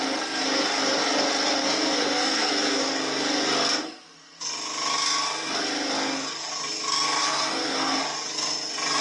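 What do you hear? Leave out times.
Turning tool cutting the inside of a spinning maple crotch bowl on a wood lathe: a steady scraping, shaving noise over the lathe's running hum.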